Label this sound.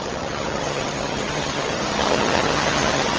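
ocean waves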